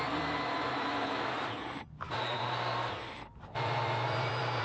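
Biscuit joiner motor running steadily as it cuts slots for wooden biscuits in maple and plywood. The sound drops out briefly twice, about two and three and a half seconds in, then runs again until it stops at the end.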